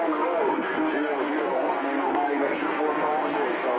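Voice transmissions received on a CB radio tuned to channel 28 (27.285 MHz), heard through the set's speaker. The talk runs continuously, with no pauses.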